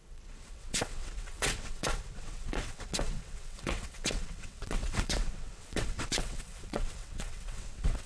FX Footsteps Limping 01
feet, foley, foot, footstep, footsteps, shoe, step, steps, walk, walking